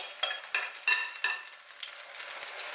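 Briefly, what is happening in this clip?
Butter and olive oil sizzling in a stainless-steel frying pan under a batter of soaked matzo, beaten egg and fried onion.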